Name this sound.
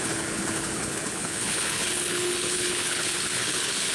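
train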